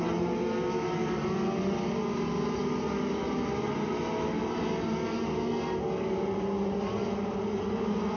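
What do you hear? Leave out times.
A field of four-cylinder dirt-track race cars running around the oval together. Several engines rise and fall in pitch as the cars accelerate and pass.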